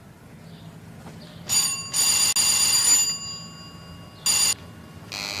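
A bell ringing, most likely a doorbell: a short ring about one and a half seconds in, a longer ring of about a second, another short ring, then a shorter, buzzier ring near the end.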